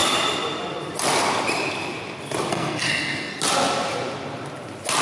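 Badminton rally: rackets striking the shuttlecock about once every one to two seconds, each hit sharp and echoing in the hall. Short high squeaks of court shoes come between the shots.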